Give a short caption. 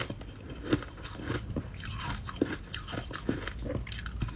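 Blocks of ice coated in matcha powder being bitten and chewed: a steady run of sharp crunching and cracking of ice.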